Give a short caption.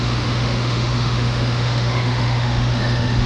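Steady low hum under an even hiss.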